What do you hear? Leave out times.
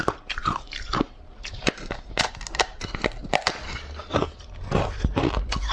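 Thin sheet of frozen carbonated ice being bitten and chewed.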